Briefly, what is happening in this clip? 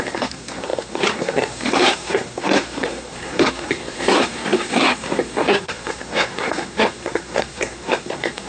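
Close-miked chewing of sticky, gooey toasted marshmallow.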